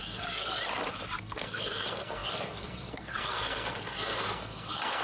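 Radio-controlled monster truck running hard on a dirt track, its motor and tyres swelling in repeated surges, with two short knocks.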